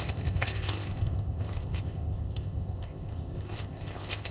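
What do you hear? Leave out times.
Chewing and biting into soft tacos.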